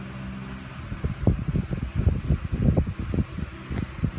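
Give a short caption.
Steady low hum of a fan.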